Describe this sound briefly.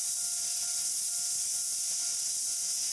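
JNR Class C12 tank locomotive C12 66 starting away with a train.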